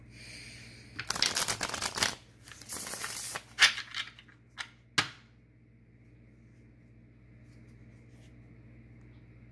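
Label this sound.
playing cards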